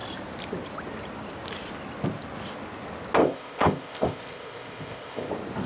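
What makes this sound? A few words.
fishing net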